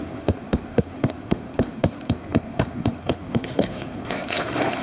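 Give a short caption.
Steel rock pick tapping and chipping at crumbly, weathered rock to dig out an augite crystal that still runs back into the face.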